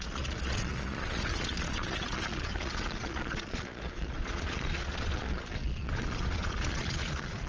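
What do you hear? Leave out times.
Mountain bike descending a dry dirt trail at speed: tyres rumbling and the bike rattling, with wind buffeting the camera's microphone. A few brief lulls where the noise drops for a moment.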